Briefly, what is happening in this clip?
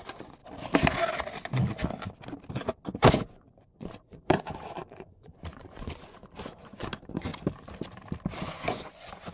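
Cardboard toy box being handled close to the microphone.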